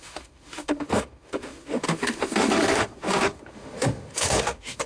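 A plastic tool case and loose tools knocking about in a metal drawer, then metal drawers of a truck tool cabinet sliding shut and open, with a series of sharp clunks and a rattling slide in the middle.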